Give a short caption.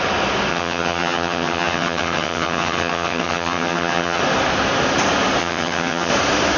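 E7-series Shinkansen trainset pulling out of the station, its traction motors whining in two tones that rise steadily in pitch as it gathers speed, over the rumble of the passing coaches. The sound grows louder.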